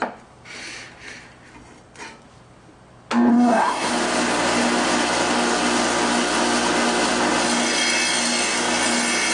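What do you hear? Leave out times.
A few light knocks of glass being handled.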